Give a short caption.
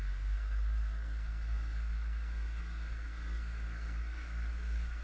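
Outboard motor of an inflatable coach boat running steadily under way, with low wind rumble on the microphone.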